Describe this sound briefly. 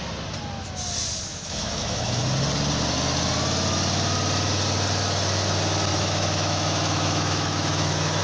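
Heavy diesel logging truck loaded with logs and stuck in mud, its engine revved hard again and again, each rev rising and falling, with clunks and knocks as the driver rocks it between forward and reverse to get free.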